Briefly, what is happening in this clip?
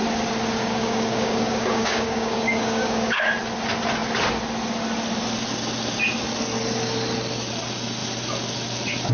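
Kitchen cooking noise: a steady hum with a hiss of frying grease, scattered clicks of pans and utensils, and a few short dog whimpers.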